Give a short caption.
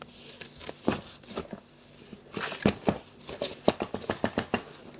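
Paint pots and brushes being handled on a table.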